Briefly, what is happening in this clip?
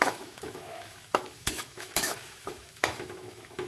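Metal spoon scraping and knocking against a wok while stirring ginamos fish paste sautéed with garlic and onion, in irregular strokes, with a light frying sizzle underneath.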